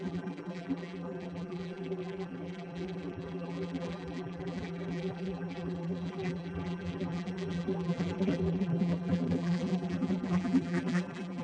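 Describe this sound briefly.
Empty coal hopper cars of a freight train rolling steadily past: a continuous rumble of steel wheels on rail, with scattered clicks as the wheels pass over the track.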